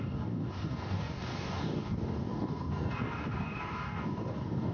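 Wind buffeting and road noise on the microphone from riding pillion on a moving motorcycle, with a low steady rumble. About three seconds in, a vehicle horn sounds for about a second.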